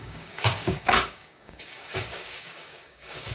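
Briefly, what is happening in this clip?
Kitchen handling noises: a few sharp knocks and clatters.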